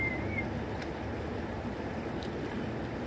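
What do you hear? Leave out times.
Shallow creek flowing over rocks, a steady rush of water.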